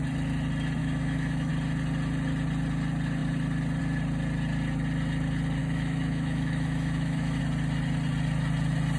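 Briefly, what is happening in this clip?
Swing-blade sawmill's engine running steadily at a constant speed during a cut.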